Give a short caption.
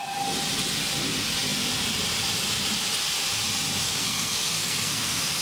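GWR 5700 class pannier tank locomotive 3738 venting steam with a steady, loud hiss from its open cylinder drain cocks as it moves off.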